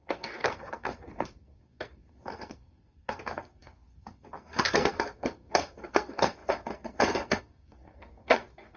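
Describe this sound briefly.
Irregular clicks, knocks and rattles of hard plastic vacuum parts being handled and fitted: the height-adjuster wheel assembly of a Dirt Devil Dynamite Plus upright vacuum being worked back into place by hand.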